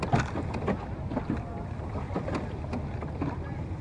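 Water slapping and splashing against the wooden hull of a rowed Venetian boat in short irregular strokes, over a steady rumble of wind on the microphone, with faint voices in the distance.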